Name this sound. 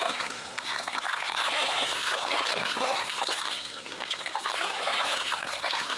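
water splashing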